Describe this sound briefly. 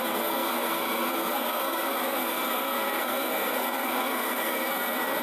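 WEN 6524 oscillating belt and spindle sander running steadily, with the sound the owner likens to a shop vac, while a wooden board is pressed hard against its 80-grit spindle sanding sleeve.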